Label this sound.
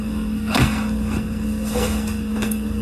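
room tone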